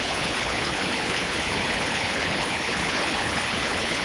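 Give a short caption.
Steady rain falling on wet brick paving, puddles and water, an even, unbroken hiss.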